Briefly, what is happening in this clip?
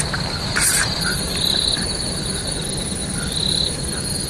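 Crickets chirping at night: a steady high trill.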